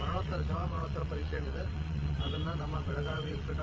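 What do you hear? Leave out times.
A man speaking, giving a statement into a microphone, over a steady low rumble of background noise.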